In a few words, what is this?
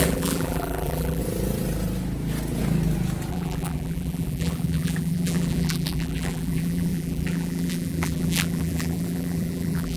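engine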